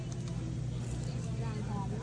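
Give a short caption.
Restaurant dining-room chatter: several voices talking over a steady low hum.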